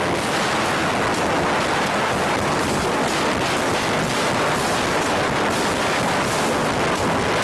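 Live rock band playing loud, electric guitar and drums through the PA, recorded right beside the main speaker so that the sound is overloaded and distorted into a steady, dense wash of noise.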